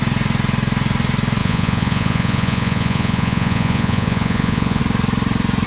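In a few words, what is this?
pellet machine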